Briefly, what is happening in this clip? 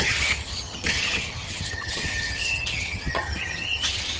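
Wooden spatulas stirring and scraping whole wheat grains as they toast in a wide black metal pan over charcoal: a dry rustle of shifting grain with irregular clicks and knocks of wood against the pan.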